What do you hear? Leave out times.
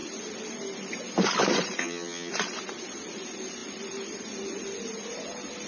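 Steady, high-pitched insect drone from crickets or cicadas.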